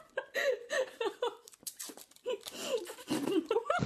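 Two women laughing and giggling with their mouths full while eating Jell-O, in short breathy bursts, with wet slurping and sucking of gelatin from the cups in between.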